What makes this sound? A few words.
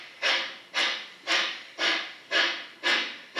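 model locomotive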